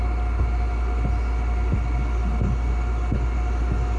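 A steady low hum with a faint steady tone above it, broken by four soft knocks at an even pace, a little under a second apart.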